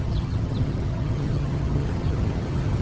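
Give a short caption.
Wind buffeting the microphone with a steady low rumble.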